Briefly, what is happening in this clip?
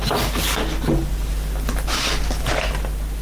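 Paper and card handling: a large printed insert and a black paper record inner sleeve being slid, turned and rustled on a wooden table. A series of short rustles and scrapes.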